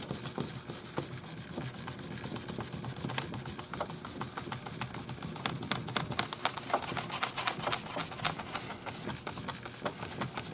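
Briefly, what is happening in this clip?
Paper towel rubbing plastic polish into a wooden pinball playfield.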